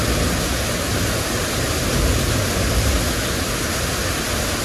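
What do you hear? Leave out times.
Heavy thunderstorm rain pouring steadily. Low rumbles of thunder swell up several times.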